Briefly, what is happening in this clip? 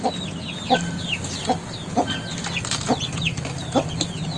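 Chickens clucking and cheeping: a rapid, continuous run of short, high, falling chirps, with a few light clicks among them.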